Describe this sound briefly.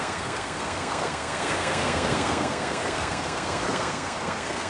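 Ocean surf: a steady, even rush of waves breaking.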